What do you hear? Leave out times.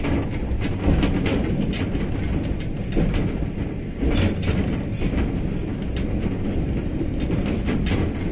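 Train running along the track: a steady rumble with many irregular clacks from the wheels over the rails and turnouts.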